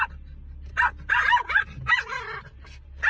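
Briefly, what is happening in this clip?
Small fluffy dog barking in quick runs of high-pitched yapping barks at a moving windshield wiper, over a low steady hum.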